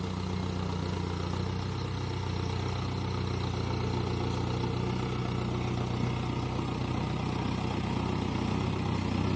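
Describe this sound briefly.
Mahindra Arjun Novo 605 DI tractor's four-cylinder diesel engine running steadily while it works a dozer blade through loose soil.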